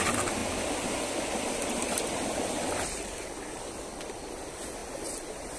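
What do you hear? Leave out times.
Flowing river water.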